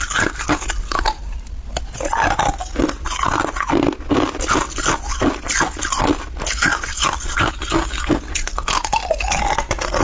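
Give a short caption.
Hard ice cubes being bitten and crunched between the teeth close to a clip-on microphone: a dense, continuous run of sharp cracks and crackles, with ice cubes clinking and scraping as they are picked from a silicone mould.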